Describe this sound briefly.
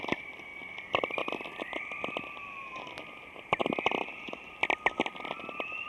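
Aurora borealis recording: irregular crackling pops and clicks, some in quick clusters, with repeated short rising whistling tones over a faint hiss. The crackles are said to be electrical charges being trapped and released in the cold air.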